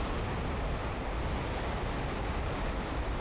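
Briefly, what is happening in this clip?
Dam spillway outflow rushing and churning in a loud, steady wash of water noise, with wind buffeting the microphone.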